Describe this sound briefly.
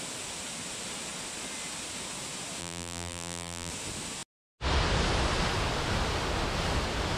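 Steady rushing of falling water from waterfalls.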